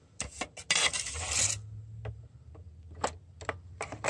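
Energizer batteries clinking and scraping as they are pulled out of a boombox's battery compartment and set down on a table: a string of sharp clicks, a longer rattling scrape about half a second in, and a few louder clacks near the end.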